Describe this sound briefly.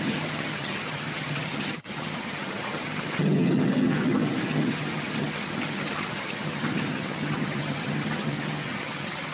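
Summer thunderstorm: steady heavy rain hissing down on trees.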